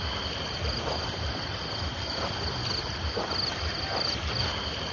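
Crickets chirring steadily: a high pulsing trill with a second steady high tone under it, with a few faint soft thuds lower down.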